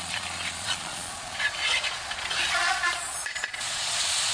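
Kitchen utensils scraping and clinking over a low steady hum. About three and a half seconds in, this gives way to a steady hiss.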